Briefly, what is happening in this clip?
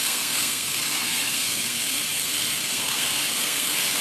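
Steady, even hiss, strongest in the high range, unchanging throughout.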